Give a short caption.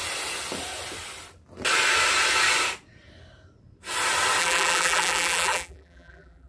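A transparent vinyl beach ball being blown up by mouth.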